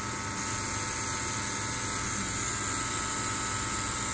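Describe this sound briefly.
Rotary tattoo machine running steadily with a constant electric hum as the needle works ink into the skin.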